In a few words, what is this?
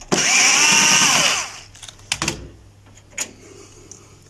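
power screwdriver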